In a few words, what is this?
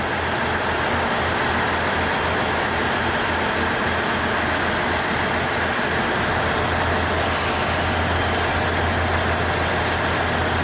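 diesel railcar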